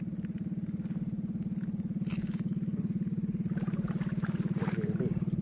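A small engine running steadily with a fast, even chugging pulse. A few short rustling crackles come about two seconds in and again around three and a half to four and a half seconds in, as water hyacinth is pulled by hand.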